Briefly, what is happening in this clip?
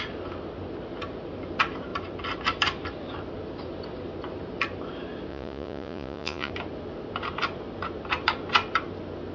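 Scattered small clicks and taps of metal mounting hardware as the thumb nuts for the Noctua NH-U12S cooler mount are fitted by hand onto the threaded posts. The clicks come singly or in short clusters.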